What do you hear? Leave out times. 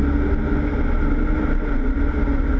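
Jeep Wrangler's engine running at low, uneven revs while driving off-road, its pitch wavering up and down as the throttle is worked, with a steady low rumble underneath.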